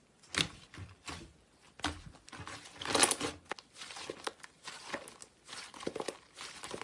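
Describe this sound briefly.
Thick slime being pressed and squeezed by hand, giving dense, irregular clicks and pops as it is worked.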